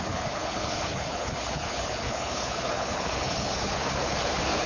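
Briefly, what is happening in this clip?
Jet airliner engines running on the ground.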